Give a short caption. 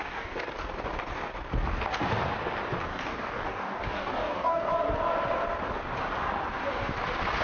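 Ice hockey game sounds in a rink.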